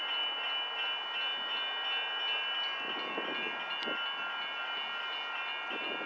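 Railroad crossing warning bells ringing steadily in a fast, even repeat while the crossing signals are active and the gates are down, warning of an approaching train. A low, uneven rumble joins in about three seconds in.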